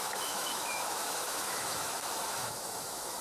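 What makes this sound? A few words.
outdoor ambience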